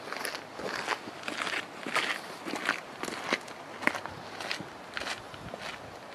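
Footsteps on a forest trail, an uneven series of steps at about two a second.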